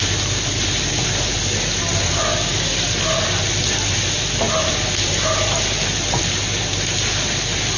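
Shredded cabbage, carrot and capsicum sizzling in hot oil in a wok while being stir-fried with a wooden spatula, a steady frying hiss with a few light taps and scrapes of the spatula against the pan.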